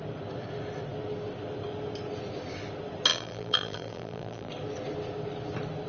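A metal spoon clinks twice against a ceramic dinner plate as it is set down, two sharp chinks about half a second apart, over a steady background hum.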